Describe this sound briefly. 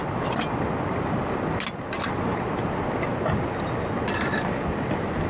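Scattered light metal clinks and taps from a stainless steel Vietnamese phin coffee filter, its saucer and its press disc being handled and fitted together.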